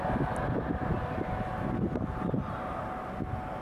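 Wind buffeting the microphone in irregular gusts over a faint steady hum, with a single sharp click about two seconds in.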